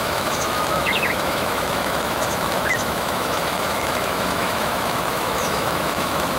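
Steady rushing noise of the river and falling rain, with a few faint, high bird chirps over it.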